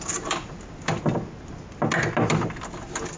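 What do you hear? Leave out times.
Handling noise from a hand-held camera: irregular knocks, clicks and rustles over a steady hiss.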